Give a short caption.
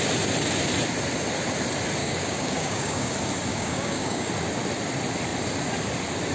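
Steady rush of fast-flowing floodwater from an overflowing spring and its swollen stream.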